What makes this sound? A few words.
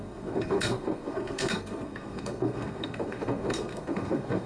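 washing machine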